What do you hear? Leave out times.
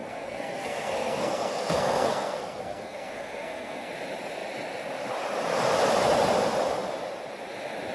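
Small waves breaking and washing up a sandy beach.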